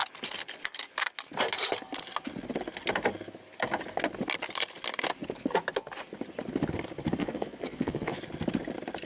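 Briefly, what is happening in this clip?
Dense, rapid clattering, knocking and rustling of household things being handled and packed away in a travel trailer's cabinets and counters.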